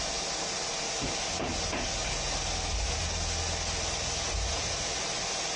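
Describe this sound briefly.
CNC vertical mill drilling an oil channel into a billet Zündapp 5-speed engine half held on a trunnion.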